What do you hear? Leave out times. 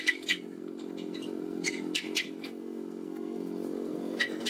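A steady mechanical hum from a small motor.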